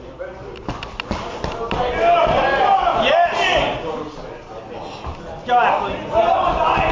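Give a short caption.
Boxing gloves thudding as punches land in a sparring bout.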